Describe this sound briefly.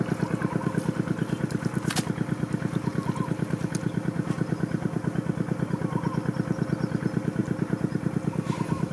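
A small engine idling steadily nearby, with an even, fast pulsing beat.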